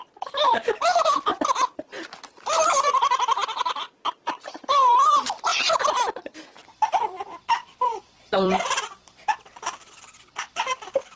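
A baby laughing in repeated bursts of belly laughs and giggles, broken by short pauses.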